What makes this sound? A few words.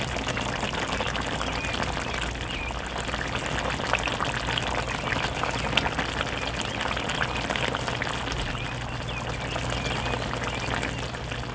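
cooking pan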